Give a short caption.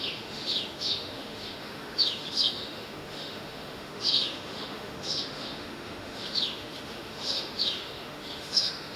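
Small bird chirping.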